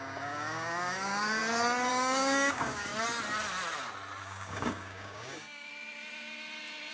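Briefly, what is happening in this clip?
Traxxas Revo nitro RC truck's small two-stroke glow engine revving up and down repeatedly as the truck drives and jumps.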